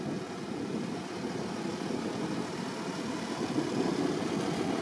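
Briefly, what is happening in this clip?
Fendt 516 tractor pulling a forage wagon along a dirt field track, its engine running with tyre and wind noise.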